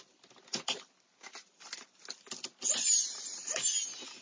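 Cordless nailer driving nails into a wooden window casing: three sharp shots roughly a second apart from about three seconds in, with a high whirring in between, after a few light clicks and taps.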